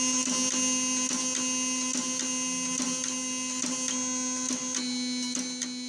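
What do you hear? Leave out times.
Automatic Electric mechanical howler: its B relay, a buzzer, sounds a steady buzzing tone.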